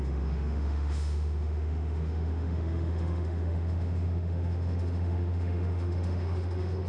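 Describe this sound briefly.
Cabin sound of a 2007 Orion VII hybrid bus under way.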